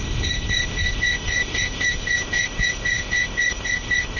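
Uni-T UT-513 insulation resistance tester beeping rapidly, about five short beeps a second, while it puts out 5 kV; the beeps stop near the end. Under the beeps is a steady high-pitched hiss, the high-frequency noise of the high voltage arcing over inside the ANENG AN8008 multimeter.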